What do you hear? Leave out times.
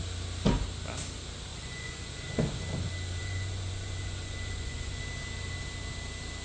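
Car doors being worked.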